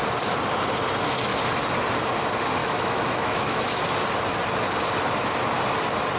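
Steady rumble and hiss of a fire truck's diesel engine idling, with a constant hum.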